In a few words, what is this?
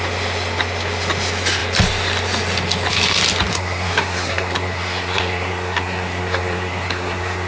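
clock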